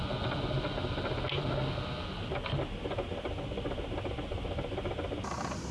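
Handling noise from a handheld Nikon P900 camera: steady hiss with a few sharp clicks and taps, the loudest about one and a half seconds in.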